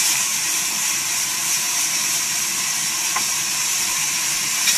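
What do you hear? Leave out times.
Vertical band saw running and cutting timber.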